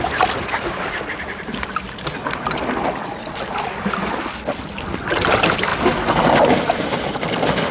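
African elephant's trunk snuffling and sloshing water in a toilet cistern, in soft irregular splashes that grow louder about halfway through.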